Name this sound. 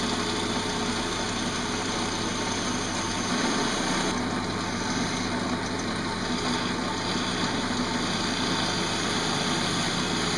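wood lathe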